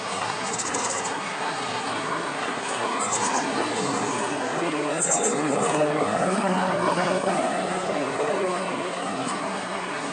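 Junkers Ju 52 trimotor's three radial engines droning at take-off power as it lifts off and climbs away, swelling to their loudest about six seconds in and then fading.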